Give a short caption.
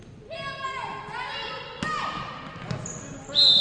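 Basketball game sounds in an echoing gym: the ball dribbling on the hardwood floor under players' and spectators' voices.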